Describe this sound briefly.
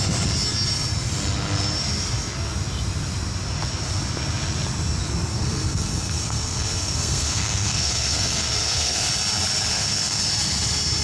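Align T-Rex 450 Pro electric RC helicopter in flight: a steady high-pitched whine from its brushless motor and rotor head.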